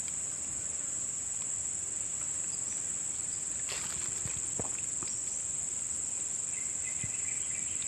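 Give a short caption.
Steady high-pitched chirring of insects, unbroken throughout, with a few faint ticks here and there.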